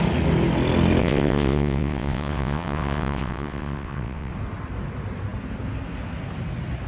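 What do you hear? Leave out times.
Road traffic heard from a moving bicycle: motor vehicles passing in several swells of engine sound.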